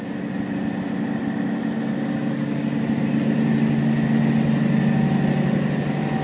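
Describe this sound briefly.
Thermo King SB-210 diesel reefer unit running just after start-up, heard from inside the trailer box.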